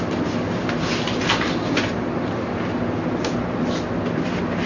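Paper inner sleeve of a vinyl LP rustling and scraping in short strokes as the record is handled and slid about, over a steady fan hum.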